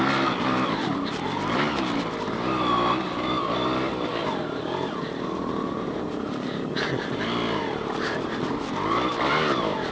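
Yamaha two-stroke single-cylinder motorcycle engine riding through thick mud, its pitch rising and falling again and again as the throttle is opened and eased off.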